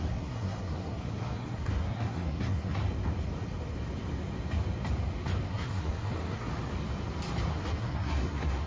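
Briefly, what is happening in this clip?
Container wagons of a freight train rolling past: a steady low rumble with scattered clicks and knocks from the wheels on the rails.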